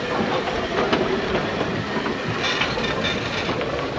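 Isle of Man Railway steam locomotive No. 11 Maitland, a Beyer Peacock 2-4-0 tank engine, working close by with a steady mechanical clatter and scattered knocks. There is a brief hiss of steam about three seconds in.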